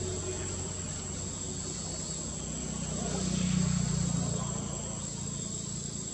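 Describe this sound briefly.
Insects trilling in a steady, high-pitched chorus.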